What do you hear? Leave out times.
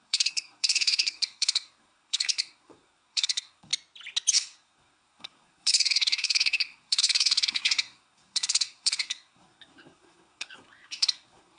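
Budgerigars chirping and chattering: a steady run of short, sharp chirps.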